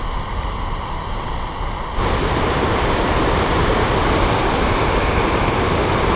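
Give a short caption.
Mountain stream rushing in small cascades over granite slabs.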